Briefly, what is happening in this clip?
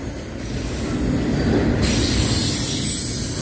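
Double-stack intermodal well cars rolling past on a curve: a steady rumble of steel wheels on rail with high-pitched wheel squeal and some clickety-clack.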